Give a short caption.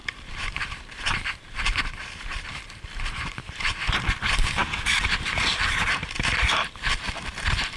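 Snowshoe footsteps crunching in snow at a walking pace, one crunch after another with a dull thump under each.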